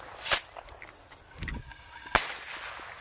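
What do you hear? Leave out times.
Small consumer firework rockets going off from ground launch tubes.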